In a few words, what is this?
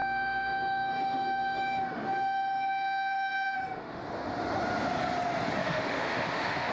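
train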